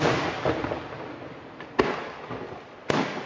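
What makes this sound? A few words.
fireworks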